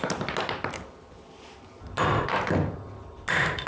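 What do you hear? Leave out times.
Hammer striking stone held on a metal cutting edge set in a wooden stump, splitting it into small cubes. About a dozen sharp knocks come in irregular clusters, each with a brief ring.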